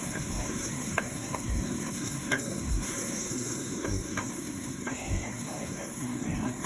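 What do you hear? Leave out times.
Diced onion, garlic and ginger sautéing in oil in a stainless steel pot, a steady sizzle, with a wooden spoon stirring and now and then clicking against the pot.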